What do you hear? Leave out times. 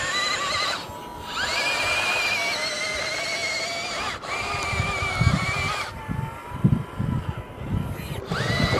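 RC scale bulldozer's electric drive motors and gearboxes whining, starting and stopping again and again, the pitch rising and falling as its speed changes.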